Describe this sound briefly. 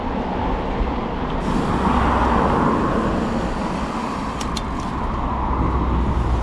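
Cars passing one after another on the road alongside, each swelling and fading, over the steady rush of a mountain bike being ridden along a paved path.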